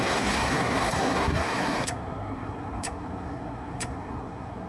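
Nishitetsu electric train running past the platform, its rail noise fading away over the first two seconds. Then a clock-like countdown tick sounds once a second, four times.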